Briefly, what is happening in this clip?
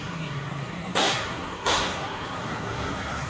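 Construction-site noise.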